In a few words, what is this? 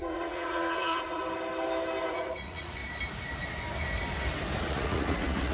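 freight train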